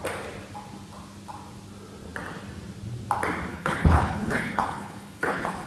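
Celluloid-type table tennis ball being struck back and forth by rubber-faced bats and bouncing on the table in a rally: sharp pings that come roughly every half second from about two seconds in, each followed by a short echo. A couple of single bounces come before the rally starts.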